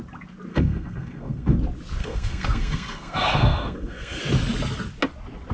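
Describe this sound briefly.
Open-air ambience on a small boat: uneven wind rumble on the microphone and water lapping at the hull, with a couple of sharp clicks.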